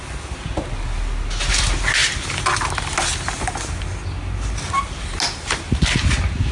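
Plastic clicks of a wall-mounted door-entry keypad: its flip-up cover and several button presses, a brief beep about four and a half seconds in, then a sharper, louder click, with low rumble from handling the phone.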